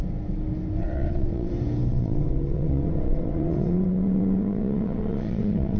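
Hyundai Veloster Turbo's turbocharged four-cylinder, with aftermarket intake and Flowmaster exhaust, heard from inside the cabin under full acceleration: the pitch climbs through second gear, drops at the shift into third about one and a half seconds in, climbs again to about 5,000 rpm, and falls as the throttle is lifted near the end.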